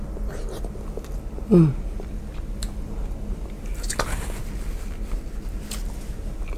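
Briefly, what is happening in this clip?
Close-up eating sounds: a person chewing and biting into shrimp-boil food, including a peeled boiled egg, with many small wet mouth clicks.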